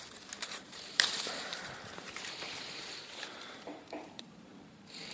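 Dry twigs and dead leaves rustling and crackling as a hand works a wild squash loose from its vine, with one sharp snap about a second in as the squash comes free.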